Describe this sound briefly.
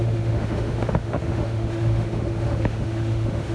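Yamaha 30 hp two-stroke outboard running steadily at cruising speed, driving an aluminium boat, with a steady hum and the rush of water and wind over it.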